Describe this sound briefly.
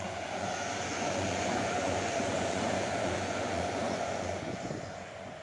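Electric light rail train passing by on its tracks.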